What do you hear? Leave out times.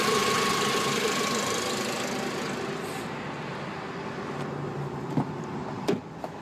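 Renault K4M 1.6-litre sixteen-valve petrol four-cylinder running steadily, heard close in the engine bay.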